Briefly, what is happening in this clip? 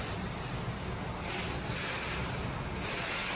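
Steady rushing background noise over a low hum.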